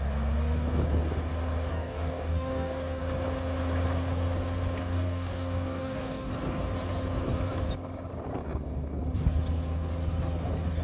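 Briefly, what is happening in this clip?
Komatsu D51PX crawler bulldozer's diesel engine running with a deep, steady drone.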